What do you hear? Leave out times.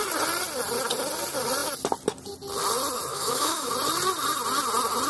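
Pen-style high-speed rotary grinder with a small burr cutting the hardened filler in the intake valve port of a Piaggio Ciao moped's aluminium crankcase.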